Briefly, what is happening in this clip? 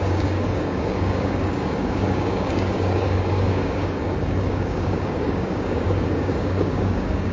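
Butane canister torch running steadily, its flame blowing into a pile of charcoal to light it: a continuous, even rushing noise with a low rumble.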